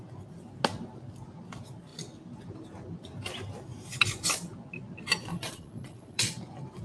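Handling sounds of unboxing teaware: scattered light clicks and knocks of small ceramic cups and pieces being picked up and set down, with a few short rasps from the taped foam shipping box being worked open.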